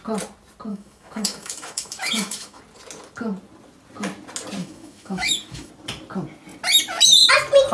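Rainbow lorikeets chattering in short calls, about two a second, with a louder burst of high-pitched calls near the end.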